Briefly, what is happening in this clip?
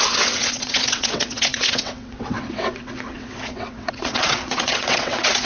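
White paper wrapping rustling and crinkling as it is unfolded by hand from around a filter.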